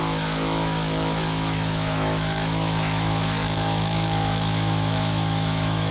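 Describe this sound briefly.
Handheld percussion massage gun running steadily against a patient's lower back and glute muscles, its motor giving a continuous hum.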